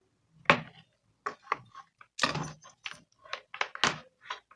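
Irregular clicks and knocks of plastic and metal parts being handled as an induction cooktop's copper coil assembly is lifted off its plastic housing.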